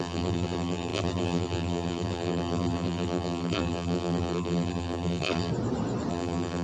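Three short sharp clicks of a metal fork against the food tray, a few seconds apart, the last one the loudest, over a low steady background noise.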